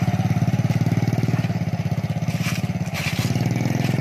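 Small motorcycle engine running steadily at low speed with an even, rapid pulse, getting louder about three seconds in.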